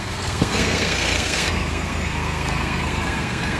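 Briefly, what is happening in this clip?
Diesel engines of a JCB 3DX backhoe loader and a tractor running steadily, with a couple of sharp knocks.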